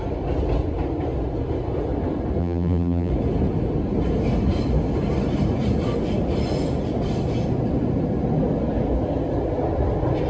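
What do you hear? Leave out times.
Budd R32 subway car running along the track, heard from inside the car.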